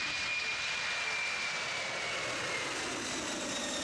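A Boeing 747 cargo jet taking off, its four turbofan engines running at takeoff power. It gives a steady, loud roar with a high whine on top that slowly drops in pitch as the plane climbs away.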